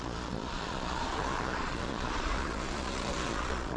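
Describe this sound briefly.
Wind buffeting a handlebar-mounted GoPro's microphones on a moving road bike, a loud steady rumble mixed with nearby car traffic.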